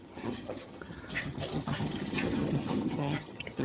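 Two Shiba Inus at rough play: dog vocalising mixed with irregular scuffling and scrabbling.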